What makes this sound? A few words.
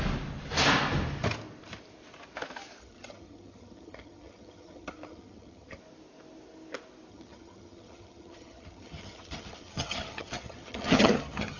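welding equipment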